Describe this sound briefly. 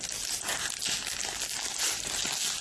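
A Panini Playoff Contenders basketball card pack wrapper crinkling and tearing as it is ripped open by hand.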